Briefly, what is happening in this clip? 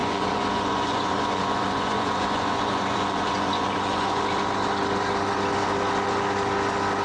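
Aquarium air pump humming steadily, with the hiss of bubbles rising from an air stone in the tank.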